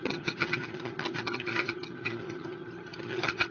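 Close-up eating sounds: chewing with many small irregular clicks, crackles and scrapes, over a steady low hum.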